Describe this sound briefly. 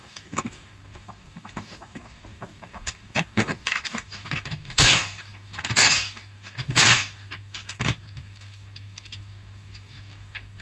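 Scattered clicks, knocks and rattles of tools and parts being handled during engine strip-down.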